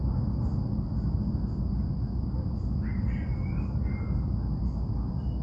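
Dusk ambience: crickets trilling steadily in one high, unbroken tone over a low steady rumble. A few faint chirping calls come through around the middle and again near the end.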